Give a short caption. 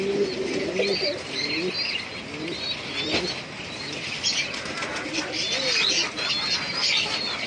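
Many caged domestic pigeons cooing, with low, overlapping coos throughout. Higher-pitched bird chirps are heard among them.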